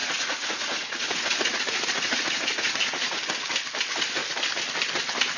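Pink plastic shaker bottle being shaken hard, a fast continuous rattle, to mix creatine and beta-alanine powder into water.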